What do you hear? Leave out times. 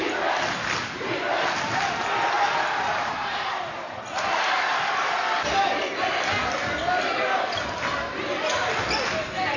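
Live basketball game sound in a gym: a basketball dribbling on the hardwood court, over steady crowd chatter and voices in the hall.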